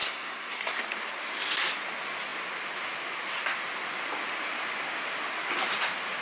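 Steady hiss of room tone with a few short clicks and knocks scattered through it, the loudest about one and a half seconds in.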